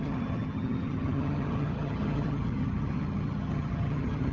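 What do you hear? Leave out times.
A 2002 Gillig Advantage transit bus running, its Cummins ISC straight-six diesel and Voith transmission heard from inside the bus.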